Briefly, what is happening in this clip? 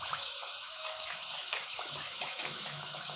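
Golgappa puris deep-frying in hot ghee in a kadhai: a steady sizzling hiss with small scattered crackles as they are pressed with a slotted spoon to make them puff up.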